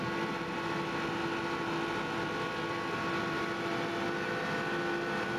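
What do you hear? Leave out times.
Miniature railway diesel locomotive running steadily under way, heard from the cab: an even engine note with wheel and track noise.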